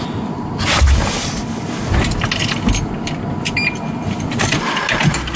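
A bunch of car keys jangling, with scattered light clicks and a low knock about half a second in, as the keys are handled.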